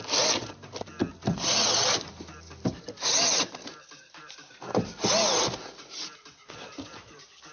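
Cordless drill-driver driving screws to fasten a speaker grille, running in about five short bursts of under a second each, the last about five and a half seconds in.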